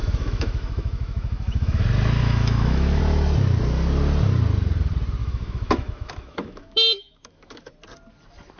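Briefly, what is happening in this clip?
Two-stroke motorcycle engine ridden slowly.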